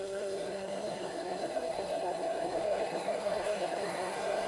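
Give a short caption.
Hand-held immersion blender running steadily in a tall jar, whipping egg white, garlic and corn oil into toumia garlic sauce as the emulsion thickens.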